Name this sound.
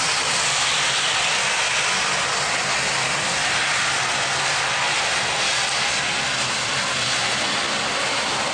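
jet engine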